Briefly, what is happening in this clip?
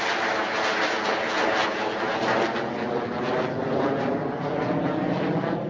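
Mitsubishi F-2 fighter's single F110 turbofan jet engine passing low.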